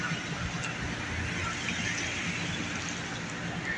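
Steady city traffic noise, a constant street rumble with a few faint short chirps above it.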